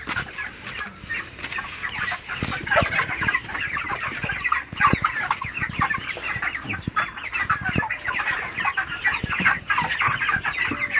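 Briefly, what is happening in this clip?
A flock of young white broiler chickens peeping and clucking continuously, many calls overlapping, with scattered knocks and rustles among them.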